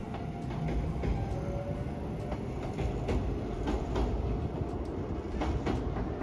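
Kintetsu electric commuter train passing close by, steel wheels clicking over rail joints above a steady loud rumble. The level-crossing bell's ringing fades out in the first moment.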